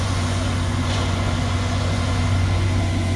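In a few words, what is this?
truck engine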